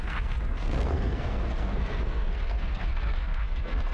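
Quarry blast in a rock face: a sustained deep rumble of the explosion and the shattered rock slumping forward down the slope, with crackles over it.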